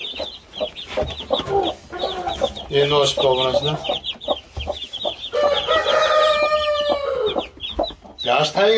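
Roosters clucking, with one long crow about five seconds in, over a run of short high chirps.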